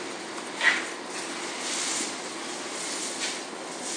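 Steady background hiss of room noise, with a short soft sound about a second in.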